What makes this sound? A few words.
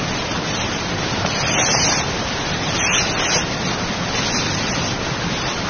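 fabric rustle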